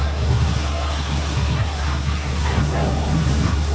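Gas burners under a row of hoi tod frying pans running with a steady low roar, with crowd chatter over it.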